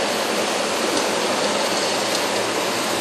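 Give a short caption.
Steady machinery din of a factory assembly hall.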